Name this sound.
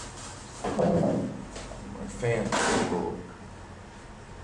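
voice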